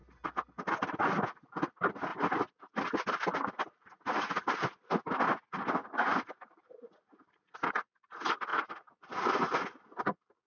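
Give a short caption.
Cardboard boxes and packing material being handled and pulled open, in irregular bursts of scraping and rustling with short pauses between them.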